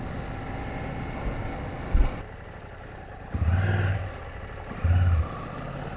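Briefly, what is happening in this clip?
KTM 790 Adventure's parallel-twin engine running under way, its pitch rising and falling as the throttle is worked.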